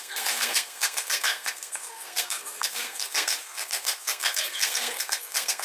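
Hands crumbling pressed, firm grated cassava into flakes: a quick run of crisp crackling rustles, several a second.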